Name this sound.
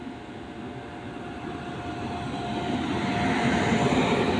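goods train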